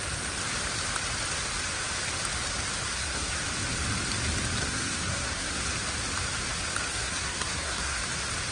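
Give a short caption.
Steady rain falling.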